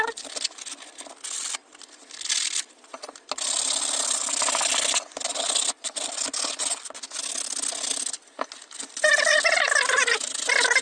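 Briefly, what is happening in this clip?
Sandpaper rubbed by hand over a small stamped sheet-metal cover from an old hand drill, in short back-and-forth scrubbing strokes with pauses between runs and an occasional squeak of the abrasive on the metal.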